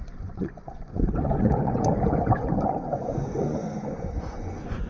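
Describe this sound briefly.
Scuba diver's breathing heard underwater.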